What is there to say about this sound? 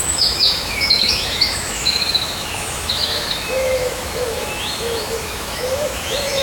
Soundscapes > Nature
2025 05 19 11h55 Albi - Lechappee vert - Pont Est
Subject : The bridge to the very east of "L"échappee vert" of albi. Facing East. Date : 2025 05/May 19 around 13h Location : Albi 81000 Tarn Occitanie France Weather : Rather clear sky nice weather. Hardware : Zoom H2n on a "gooseneck/clamp" combo for action cams. Processing : Trim and normalised.
81000, albi, ambience, Early-afternoon, field-recording, H2n, May, Occitanie, tarn, urbain-nature, urbain-park